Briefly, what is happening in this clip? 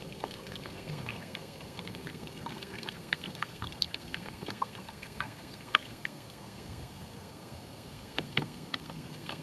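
Water lapping and trickling against a small canoe's hull as it moves slowly, heard as scattered little splashes and drips.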